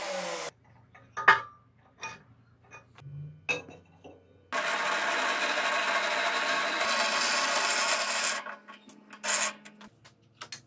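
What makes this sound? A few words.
metal workshop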